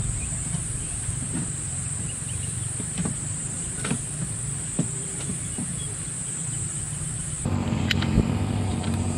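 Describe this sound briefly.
Brush cutter (grass cutter) engine running steadily.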